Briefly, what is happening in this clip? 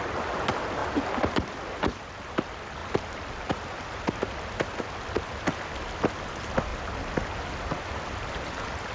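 Wooden laundry paddle beating wet clothes on a stone.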